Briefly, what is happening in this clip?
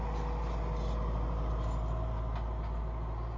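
Tractor engine running steadily while sowing rapeseed.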